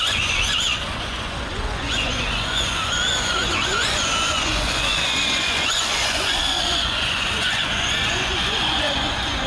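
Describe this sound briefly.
Traxxas Slash 2WD radio-controlled short-course truck driving on dirt, its high whine rising and falling in pitch over and over as the throttle changes.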